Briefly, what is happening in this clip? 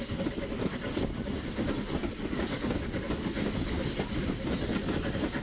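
Steam-hauled train heard from an open carriage window: a steady rumble of the coaches running on the rails, with the Terrier and M7 tank locomotives working up the gradient ahead.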